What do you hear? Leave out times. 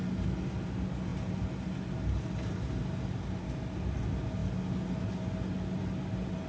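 Cabin noise of an Embraer E175 regional jet taxiing: a steady hum from its GE CF34 turbofans at taxi power over a low rumble, with a fainter constant tone above.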